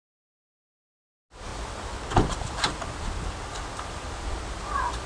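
Dead silence for about a second and a half, then outdoor ambience with low wind rumble on the microphone, broken by two sharp knocks close together soon after the sound comes in.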